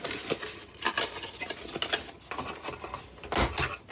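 Cardstock being handled on a cutting mat: light rustles and small clicks, with one sharp knock about three and a half seconds in.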